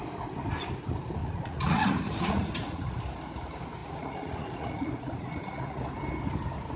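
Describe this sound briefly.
Forklift and truck engines idling steadily.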